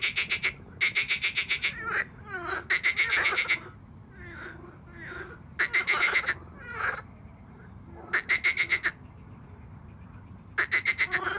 Higham Marshes, Gravesend, UK - Marsh Frogs Close Up
"Laughing" marsh frogs in breeding season, Higham Marshes, Kent, UK
South East England, England, United Kingdom, 5 June 2021